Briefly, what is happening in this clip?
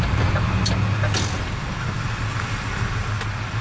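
DAF XF truck's diesel engine running as the truck drives, with a low rumble that swells and eases as it pulls along, mixed with road noise.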